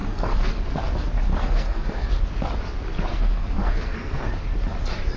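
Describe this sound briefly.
Footsteps of someone walking, irregular short knocks over a low rumble, with other people's voices talking in the background.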